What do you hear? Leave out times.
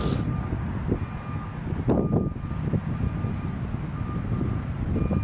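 Backup alarm of a Sperry Rail Service hi-rail inspection truck beeping steadily as the truck reverses along the track.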